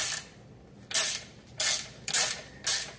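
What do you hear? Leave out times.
Hex Allen wrenches loosening a 4 mm bolt on an electric scooter's rear suspension mount.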